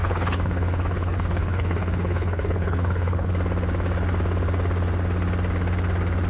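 Steady low drone of a Robinson R22 helicopter's engine and rotors heard inside the cabin, unbroken while the helicopter slows on its approach to land.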